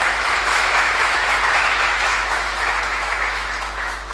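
Audience applauding, the applause dying away near the end.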